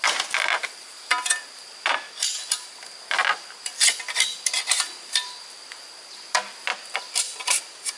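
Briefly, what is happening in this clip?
Irregular knocks, clicks and scraping strokes of hand work with wood or tools, over a steady high insect drone.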